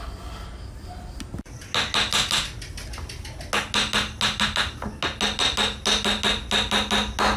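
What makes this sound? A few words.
hammer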